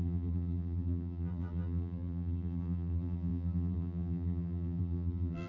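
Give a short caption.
Motorcycle engines running as a line of bikes rides past.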